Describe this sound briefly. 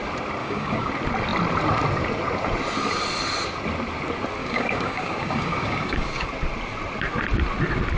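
Scuba diver breathing underwater through a regulator.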